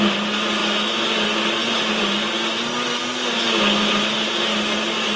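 NutriBullet personal blender running steadily, its motor whirring as it blends apples, baby carrots and juice into a smoothie, held on by the cup pressed down on the base. The whir cuts off suddenly at the very end.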